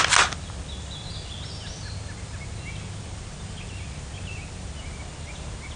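Two sharp knocks about a quarter of a second apart near the start, then a quiet outdoor background with faint, scattered bird chirps.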